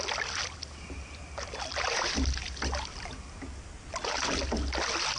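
A hooked fish thrashing at the water's surface, splashing in three bursts about two seconds apart.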